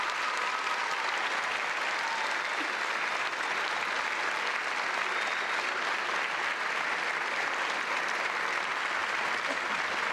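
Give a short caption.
Theatre audience applauding, a dense, steady clapping that holds at an even level.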